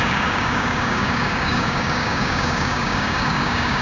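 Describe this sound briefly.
Claas Lexion combine harvesters working a barley field: diesel engines and threshing machinery running steadily under load.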